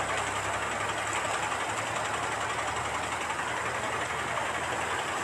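Fast floodwater rushing and churning across a street: a steady, even rushing noise, with a low steady hum underneath.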